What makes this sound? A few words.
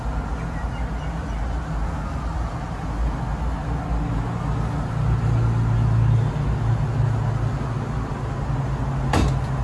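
washing machine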